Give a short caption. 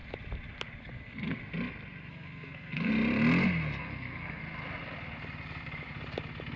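Sport quad bike (ATV) engine running and revving under changing throttle.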